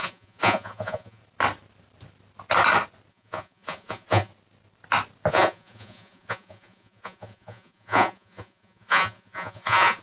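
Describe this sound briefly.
Irregular plastic clicks, scrapes and rattles from a Dyson Cinetic Big Ball cyclone unit being handled while a small T8 Torx screwdriver works a screw into its plastic housing; the sounds come in short clusters with brief pauses between.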